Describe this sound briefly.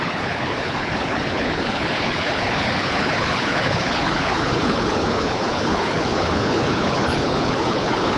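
Waterfall running: a steady rush of falling water.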